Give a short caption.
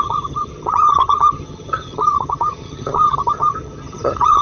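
Zebra doves (perkutut) cooing.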